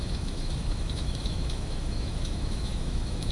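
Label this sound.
crow pecking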